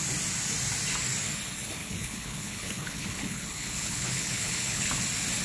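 Coil roofing nail making machine running at high speed: a steady mechanical whir with a bright high hiss over a low hum.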